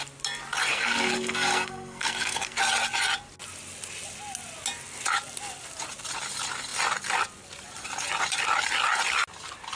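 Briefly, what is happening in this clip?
A metal ladle scrapes and knocks against a metal cooking pot in uneven strokes, stirring red pepper paste that sizzles as it fries.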